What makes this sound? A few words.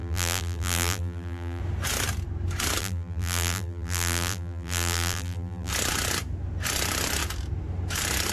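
impact wrench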